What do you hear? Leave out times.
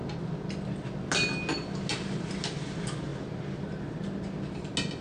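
A metal spoon and chopsticks tapping and clinking against a ceramic bowl while eating noodle soup: a few light clicks.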